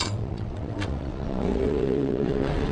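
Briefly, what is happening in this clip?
A few knocks and clicks.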